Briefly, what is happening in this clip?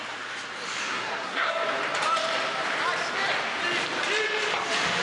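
Ice hockey play in a large arena: skates scraping on the ice, with stick and puck knocks and thuds against the boards, and players' voices calling out now and then.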